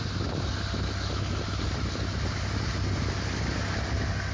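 Motorboat engine running steadily at cruising speed, a constant low drone, under the rush of its churning wake and wind.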